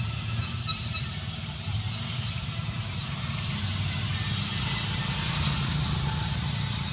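Steady low rumble of outdoor background noise, with no clear animal calls standing out.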